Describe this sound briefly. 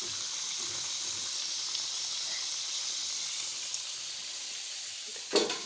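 Gujiya deep-frying in hot oil in a kadhai.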